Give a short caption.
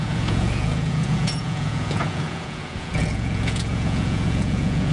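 Lifted off-road pickup's engine running steadily at low revs as the truck crawls its front wheel over a fallen log, with a few sharp knocks along the way.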